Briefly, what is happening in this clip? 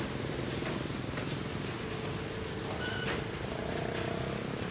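Heavy engines running with a steady low rumble.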